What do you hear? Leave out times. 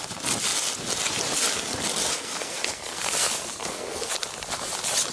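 Wind buffeting the microphone: a rough rushing noise that rises and falls in irregular gusts.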